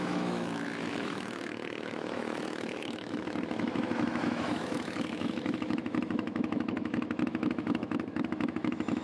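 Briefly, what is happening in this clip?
Sport quad (ATV) engines.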